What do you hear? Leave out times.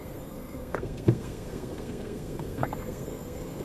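Electric soft top of an Audi TT RS Roadster opening: a whirring motor with a series of clicks and clunks as the roof unlatches and folds.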